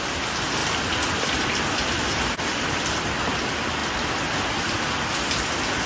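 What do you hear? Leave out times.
Steady rain falling, an even hiss of raindrops.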